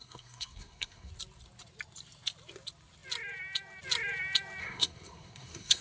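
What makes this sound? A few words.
cat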